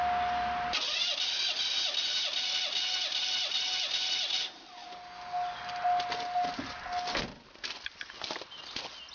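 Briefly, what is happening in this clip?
A car's warning chime sounds steadily with the key in the ignition, among the clicks of keys and handling.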